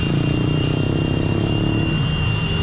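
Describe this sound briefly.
Motorcycle engine running at low speed with road and wind noise, other motorcycles running close by in slow traffic.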